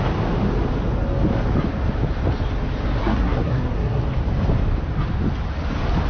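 Wind buffeting the microphone aboard a Sea Hunt Gamefish 30 center-console under way, with water rushing past the hull and the low running of its twin Yamaha 300 outboards underneath. A steady low rumble with no breaks.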